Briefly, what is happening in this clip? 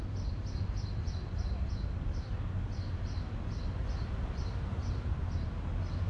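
Steady low rumble of city traffic.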